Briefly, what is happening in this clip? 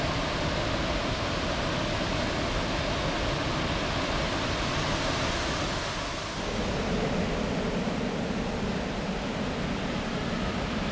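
Steady rush of creek water over rocks, an even hiss with no distinct events.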